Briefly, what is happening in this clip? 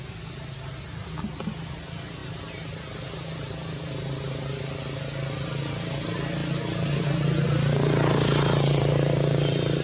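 Motor traffic: a steady engine hum.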